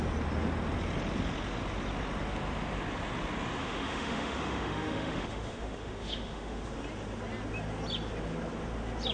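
Outdoor street-market ambience: a steady low traffic rumble under background voices. From about five and a half seconds in, a few short, high, falling chirps sound at intervals.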